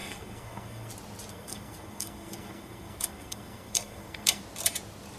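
Scattered light metallic clicks and ticks from a feeler gauge blade being slipped and tapped against a machinist straight edge laid across an engine block deck, checking it for warpage; the sharpest click comes about four and a half seconds in. A low steady hum runs underneath.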